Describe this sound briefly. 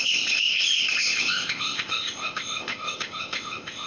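Eurasian oystercatchers calling shrilly: a fast, unbroken run of piping notes.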